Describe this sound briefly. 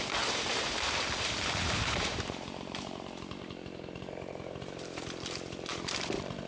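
Husqvarna 375 XP two-stroke chainsaw with a 28-inch bar cutting spruce at full throttle, its pitch dipping under load.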